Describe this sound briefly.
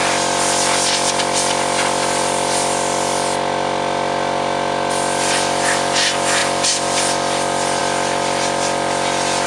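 Air blow gun hissing in bursts, blowing dust off the bodywork, over a steady running air compressor motor.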